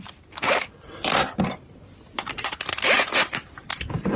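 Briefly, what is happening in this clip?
Hard plastic vacuum-cleaner nozzle parts knocking and clattering on a wooden workbench as they are handled: a run of sharp, irregularly spaced knocks and rattles.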